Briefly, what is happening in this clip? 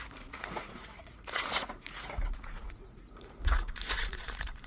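Foil wrapper of a Topps baseball card pack crinkling and tearing open in several short bursts.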